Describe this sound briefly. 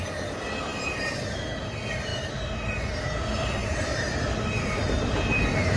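Double-stack intermodal freight train's well cars rolling past, steel wheels running on the rails with faint high steady tones over the rolling noise.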